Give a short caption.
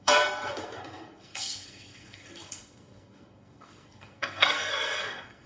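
Dishes and utensils clinking and clattering: a handful of separate knocks.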